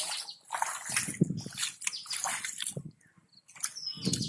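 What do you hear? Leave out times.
Hands sloshing and splashing through shallow muddy water in short bursts, with birds chirping.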